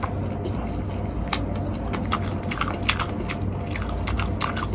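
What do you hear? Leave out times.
Close-up eating sounds of a person chewing and biting mouthfuls of noodles and balls.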